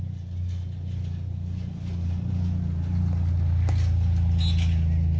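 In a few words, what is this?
vehicle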